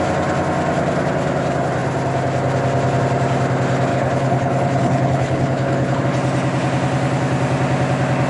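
Ship's engine-room machinery running steadily, a loud drone with a fast, even pulse that gets a little louder about two and a half seconds in.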